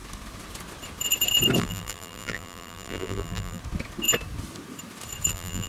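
Metallic jingling, loudest about one and a half seconds in and again near the end, with a sharp clink just past four seconds and the rustle of a tarp sheet being handled.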